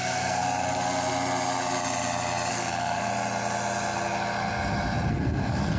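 Paramotor engine and propeller running steadily in flight. About four and a half seconds in, a low, rough noise joins it.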